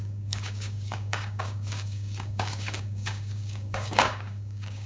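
A deck of tarot cards being shuffled by hand: a run of quick flicks and taps that stops about four seconds in, over a steady low hum.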